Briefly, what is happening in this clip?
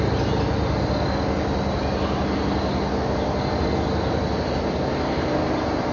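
Single-engine Cessna 172S Skyhawk propeller plane passing overhead: the steady drone of its four-cylinder Lycoming piston engine and propeller.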